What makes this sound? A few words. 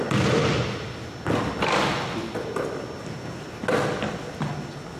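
body impacts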